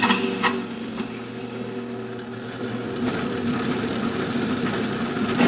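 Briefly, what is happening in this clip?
Drill press running with a ground-flat driver bit spinning and pressed down on a steel fender washer, metal rubbing hard on metal to heat it for friction welding.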